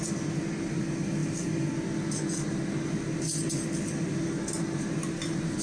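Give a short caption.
Metal tongs clinking and scraping against a baking dish as baked bread rolls are lifted off it, with several sharp clinks spread out over a steady low hum.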